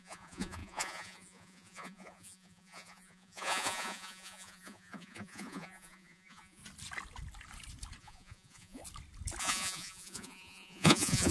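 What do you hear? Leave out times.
A hooked peacock bass splashing and thrashing at the surface as it is reeled in beside the boat, mixed with scattered knocks.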